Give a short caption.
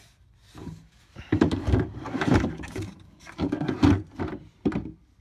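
Plastic-bodied Black Max gas chainsaw being handled and turned over: several bursts of knocks and rattles, with quiet gaps between.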